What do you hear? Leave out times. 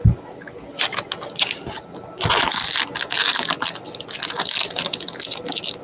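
A dog rummaging in garbage on the floor.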